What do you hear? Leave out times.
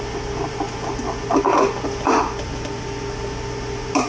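Scattered small clicks and knocks of hand tools and small metal parts being handled while the battery is fastened back into an SLE 5000 infant ventilator, over a faint steady hum.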